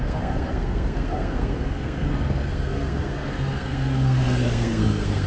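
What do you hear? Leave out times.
A car passing close by on a city street.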